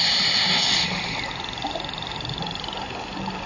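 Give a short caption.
Scuba diver breathing through a regulator, recorded underwater inside a camera housing.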